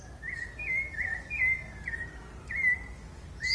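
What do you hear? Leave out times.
Rufous-bellied thrush (sabiá-laranjeira) singing a run of short whistled phrases.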